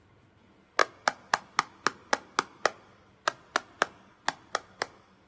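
Sharp taps on the iPhone 12 Pro's Ceramic Shield glass screen, testing how it sounds. There is a run of about seven quick taps, about four a second, starting about half a second in, then two shorter runs of three near the end.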